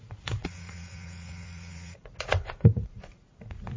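Hands handling paper and plastic packaging. A steady buzzing hum starts about half a second in and cuts off suddenly about a second and a half later. Then comes a cluster of crinkles and taps, the loudest a thump near the three-second mark.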